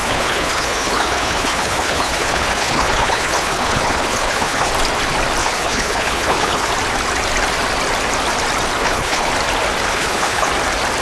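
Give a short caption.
Steady trickling of water circulating in a freshwater aquarium tank.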